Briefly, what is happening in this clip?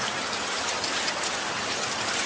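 Steady rain falling.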